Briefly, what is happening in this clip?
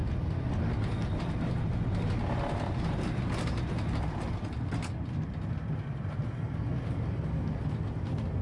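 Heritage tram 733 (the Western Train) running on its rails: a steady low rumble from the wheels and running gear.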